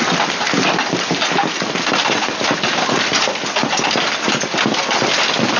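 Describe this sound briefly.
Hailstones pelting a stone-paved terrace and a swimming pool in a heavy hailstorm: a loud, dense, continuous rattle of countless tiny impacts that does not let up.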